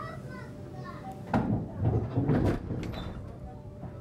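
A child's voice and other voices in a train carriage over the low rumble of the moving train, with a sharp knock about one and a half seconds in, followed by a loud burst of sound.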